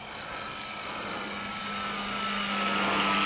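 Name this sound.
RC airplane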